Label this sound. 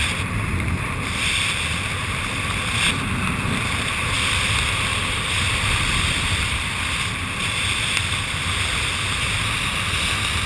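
wind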